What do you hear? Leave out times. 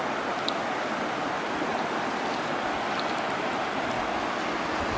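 Steady rush of river water pouring over rocky rapids.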